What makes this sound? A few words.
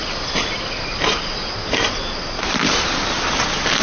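hoe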